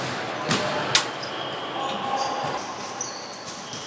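Racquetball play: three sharp hits of the ball off racquet and walls within the first second or so, the last the loudest, followed by short sneaker squeaks on the hardwood floor.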